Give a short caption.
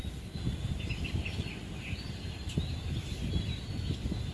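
A flock of small birds chirping: many short, high calls scattered all through, over a low, steady rumble.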